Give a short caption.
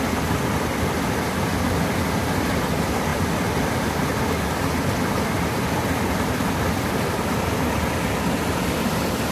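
Small waterfall in a mountain stream pouring over rocks into a pool, a steady rushing of water.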